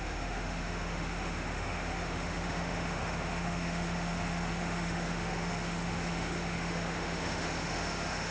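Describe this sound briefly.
Car driving, heard from inside the cabin: a steady low engine hum under tyre and road noise.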